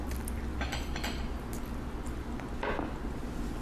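A few light clicks and taps against a glass dish, a cluster about a second in and a louder one near the end.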